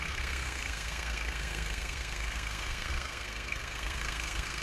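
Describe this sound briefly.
Go-kart engine running steadily under the driver through laps of the track, its pitch wavering gently up and down, over a heavy low rumble.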